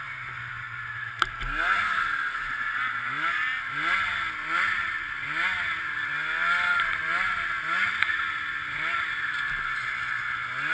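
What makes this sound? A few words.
snowmobile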